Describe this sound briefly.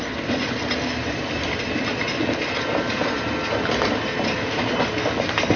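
Film soundtrack played back from a laptop: steady background noise with scattered faint clicks and knocks, no speech.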